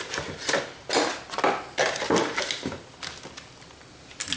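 Handling noise from a camcorder and its accessories being picked up and turned over: a series of short clicks and knocks over the first three seconds, then quieter.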